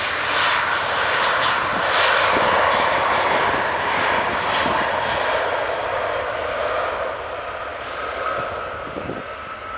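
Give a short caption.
Boeing 737-700's twin CFM56-7B turbofans at takeoff thrust as the jet rolls down the runway and away.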